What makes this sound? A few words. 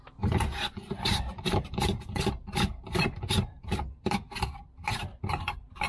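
hold-down knob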